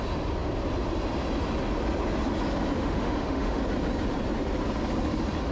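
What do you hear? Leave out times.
Long freight train of open-top trash container cars passing close by: a steady, loud rumble and rattle of steel wheels on the rails, with a faint steady whine above it.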